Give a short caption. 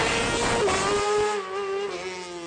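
Rally cars' engines at full throttle in a hillclimb, several cars one after another. Early on the pitch swings quickly up and down as the revs rise and drop through the gears and bends.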